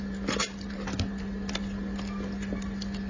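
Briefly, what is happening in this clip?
Close-miked eating of spicy braised fish: irregular wet chewing and mouth clicks, with chopsticks tapping against the plate, over a steady low hum.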